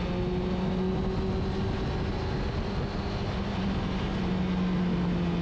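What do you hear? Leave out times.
Sport motorcycle engine under way.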